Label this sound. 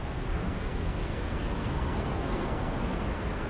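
ocean waves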